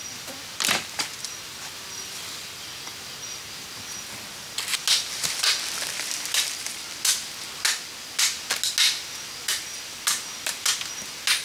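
Sharp, hard knocks of repeated striking, as with a hand tool: one about half a second in, then a run of about fifteen at an uneven pace of roughly two a second from about four and a half seconds in.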